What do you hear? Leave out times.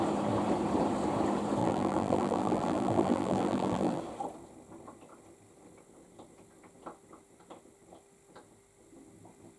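LG AiDD Steam front-loading washing machine in its final rinse: water sloshing in the turning drum.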